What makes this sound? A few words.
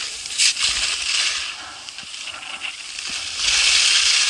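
skis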